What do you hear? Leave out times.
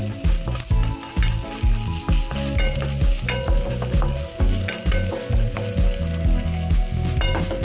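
Chopped onion and garlic sizzling as they sauté in oil in a non-stick wok, stirred now and then.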